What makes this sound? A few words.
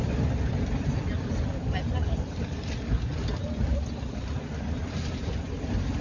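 vehicle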